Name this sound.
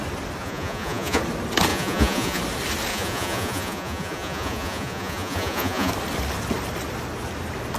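splashing water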